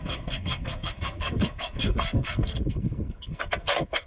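Hand ratchet wrench clicking rapidly, about eight clicks a second, as the upper control arm mounting bolts are backed out; it stops about two and a half seconds in, then clicks a few more times near the end.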